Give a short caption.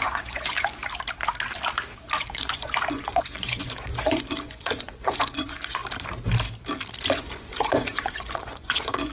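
Hands squeezing and kneading sticky, glossy gold slime.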